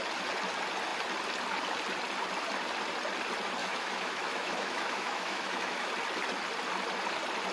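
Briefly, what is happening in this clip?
Babbling brook running steadily, an even, unbroken rush and gurgle of water.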